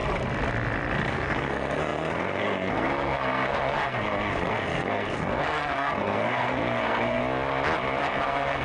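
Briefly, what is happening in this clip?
2011 Yamaha YZ450F's single-cylinder four-stroke engine, heard from a camera on the bike itself, revving up and dropping back over and over as the rider accelerates out of turns, shifts and rolls off around a motocross track.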